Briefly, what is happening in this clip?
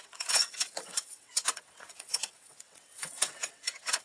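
Ratchet wrench clicking in quick, irregular runs as a nylock nut is tightened onto the clutch cable end at the pedal assembly.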